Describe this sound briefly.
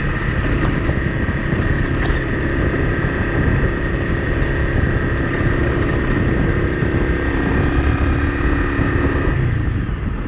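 Honda CRF250 Rally's single-cylinder four-stroke engine running at a steady cruise, with wind on the microphone.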